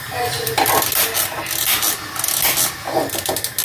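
Gas hob knob turned, then a long-nosed piezo gas lighter clicked about every three-quarters of a second to light the burner under a pot of water.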